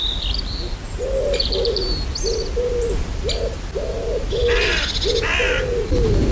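Common wood pigeon cooing: a run of about ten short, low coo notes, with the high chirps of small birds over it and two harsh calls from another bird about four and a half and five and a half seconds in.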